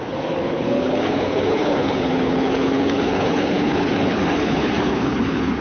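Diesel freight locomotive's air horn sounding one long chord of several held notes as the train approaches, over the rumble of the engine and train.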